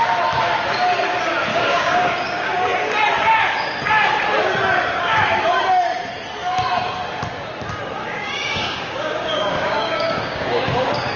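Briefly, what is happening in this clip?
Gym sound of a basketball game: people talking and calling out throughout, with a basketball bouncing on a hardwood floor now and then, all echoing in a large hall.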